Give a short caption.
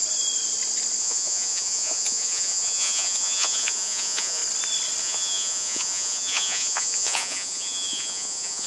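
A steady, high-pitched insect chorus trilling throughout, with short falling chirps coming and going over it and a few soft clicks.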